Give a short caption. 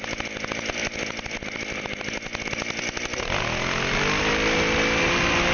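Kioritz 26cc two-stroke brush cutter engine idling.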